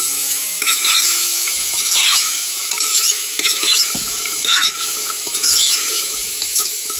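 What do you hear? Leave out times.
Kidney beans and onion paste frying in oil in an open pressure cooker, sizzling steadily, while a spoon scrapes and knocks against the pot as they are stirred.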